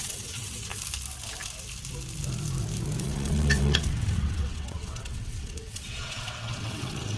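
Butter sizzling and crackling in a hot stainless steel frying pan as a slice of bread fries in it, with a couple of sharp clicks about three and a half seconds in.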